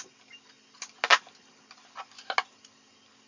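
A few faint, separate clicks as diagonal cutters snip the copper-clad aluminium speaker wires on a 6.5-inch woofer, and the freed woofer is handled. The loudest click comes a little under one and a half seconds in.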